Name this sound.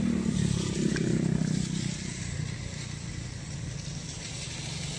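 engine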